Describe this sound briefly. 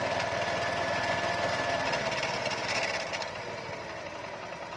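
Small 7 HP gasoline engine driving a disk mill through a belt, running steadily.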